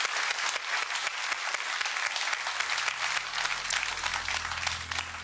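Studio audience clapping steadily. About halfway through, a low steady hum comes in underneath.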